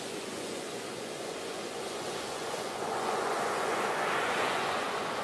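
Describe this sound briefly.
Beach surf: waves breaking and washing in over a steady hiss of surf, the rush swelling and falling away several times.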